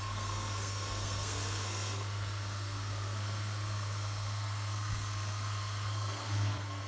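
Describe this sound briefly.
CX4040 sapphire wafer-slicing saw running steadily under coolant spray: a loud, steady low hum with fainter higher tones and spray hiss.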